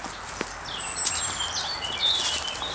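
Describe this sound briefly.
Footsteps on a leaf-littered woodland path.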